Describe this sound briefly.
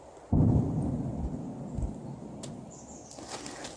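Rustling and scraping in leaf litter and undergrowth.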